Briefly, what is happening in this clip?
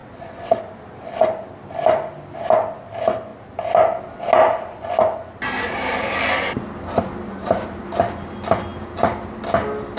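Kitchen knife finely chopping red onion on a cutting board.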